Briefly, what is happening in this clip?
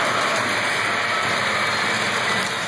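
HO-scale model freight trains running past on the layout track: a steady rushing noise of wheels and motors on the rails, with no separate clicks or horn.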